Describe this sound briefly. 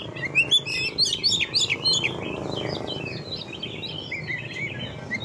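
Oriental magpie-robin singing: a steady stream of varied chirps and whistles, broken by three louder bursts of rapid, high notes.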